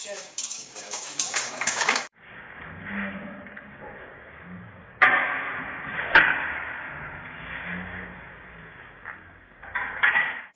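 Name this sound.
rapier blades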